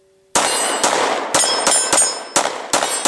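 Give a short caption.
Glock 19 Gen 4 9mm pistol firing at steel targets, cycling without a stoppage.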